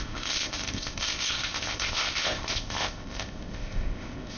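Foil wrapper of a trading card pack crinkling and tearing as it is ripped open by hand: a run of short, crackly rustles over about three seconds that dies down near the end.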